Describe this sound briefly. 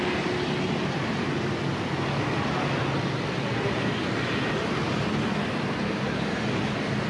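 Steady traffic noise of a busy city street, with cars and other vehicles running and passing.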